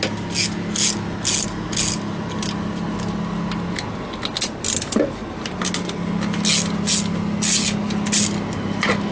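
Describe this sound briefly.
Socket ratchet clicking in short runs as the bolts of a VW Golf 1.4 16V's plastic engine cover are worked.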